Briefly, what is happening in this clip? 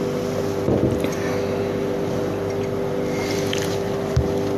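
A steady hum of room noise.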